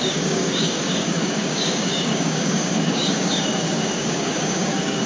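Steady rushing of river water, with a bird repeating short high chirps in pairs about every second and a half.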